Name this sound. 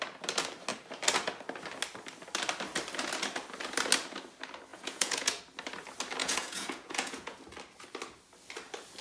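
paper bag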